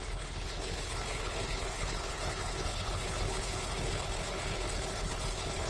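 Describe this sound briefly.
Scania R 450 truck's 13-litre inline-six diesel idling steadily, heard close to the open engine bay.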